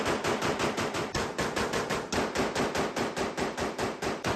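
Rapid semi-automatic gunfire from a Springfield Armory M1A SOCOM 16 CQB rifle in 7.62 NATO: shots follow one another in a fast, even string without a pause.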